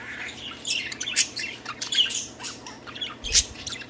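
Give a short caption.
Budgerigars chattering and warbling in quick, busy chirps, with a few squawks.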